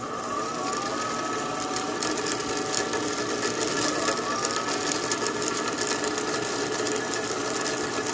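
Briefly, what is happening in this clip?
Small motor-driven cutter spindle cutting a clock pinion on a lathe.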